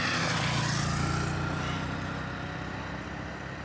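A vehicle passing on the highway. Its tyre and engine noise swells to a peak about a second in, then fades away with a slowly falling whine.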